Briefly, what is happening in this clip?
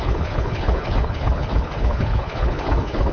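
Fishing boat's inboard engine running steadily under way, a rapid, even low thumping with the rush of the hull through the water.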